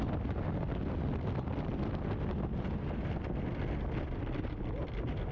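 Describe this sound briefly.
Heavy wind rushing over the microphone on the front of a speeding Lightning Rod wooden roller coaster train, over the steady rumble and rapid clatter of its wheels on the track.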